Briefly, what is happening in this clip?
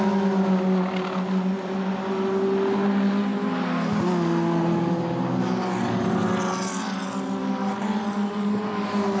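Mitjet 2.0 race cars' Renault 2.0-litre four-cylinder engines at racing speed. The engine note rises and falls again and again as the cars accelerate, shift gears and brake through the corners.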